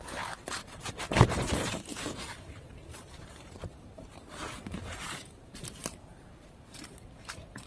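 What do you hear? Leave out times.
Dry leaf litter and twigs rustling and crackling in short bursts as a knife cuts an orange-cap bolete at its base and the hand works it free, with a few sharp snaps.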